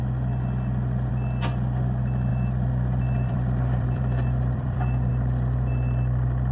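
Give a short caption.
Hitachi ZX35U-2 mini excavator's diesel engine running steadily.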